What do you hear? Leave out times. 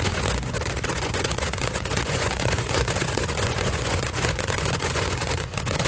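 'Wrath of the Beast' ground-fountain firework spraying sparks with a dense, continuous crackle and hiss.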